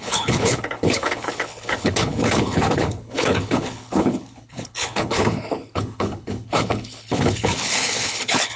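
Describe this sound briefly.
Irregular clanking, knocking and rattling of hand tools and metal parts while a pickup's radiator and fan shroud are worked loose and pulled out.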